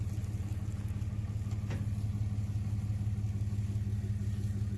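A truck engine idling steadily, a low even hum that holds the same pitch and level, with one faint click about two seconds in.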